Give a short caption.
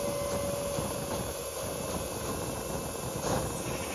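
Birds chirping over a low outdoor rumble.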